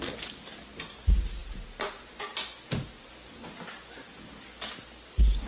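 Scattered light clicks and taps with two soft thumps, the louder one near the end, from trading cards and card packs being handled and set down on a table.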